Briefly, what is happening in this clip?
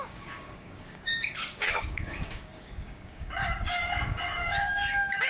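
Alexandrine parakeets calling in repeated loud bursts of harsh squawks and chatter, some with gliding tones, with short quiet gaps between.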